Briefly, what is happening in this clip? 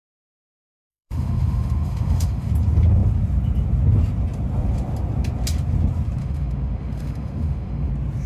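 Shinkansen passenger cabin noise while the train runs: a steady low rumble.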